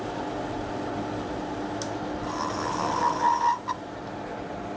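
Vertical milling machine running with a steady hum as its spinning form cutter shapes a white brush-handle blank. In the middle, a louder high squeal from the cut lasts about a second and stops abruptly.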